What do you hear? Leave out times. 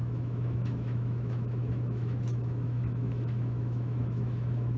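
Maytag clothes dryer running: a steady low hum from the drum motor and blower, with a few faint ticks, while a blanket tumbles in the drum still wet at this stage of the sensor-dry cycle.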